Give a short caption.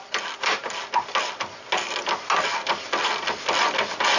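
A run of sharp clicks.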